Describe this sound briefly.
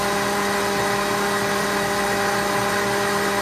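Electric countertop blender running at a steady speed, mixing a thick corn cake batter of cornmeal, eggs, milk and oil. The motor gives a loud, even hum that holds one pitch.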